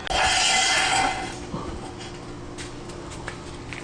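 Metal clattering and scraping with a short ringing tone, lasting about a second, then a low steady hum.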